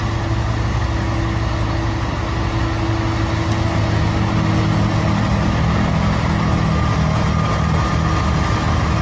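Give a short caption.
Diesel engine of a CAT 950M wheel loader running under load while its Larue snowblower attachment throws snow.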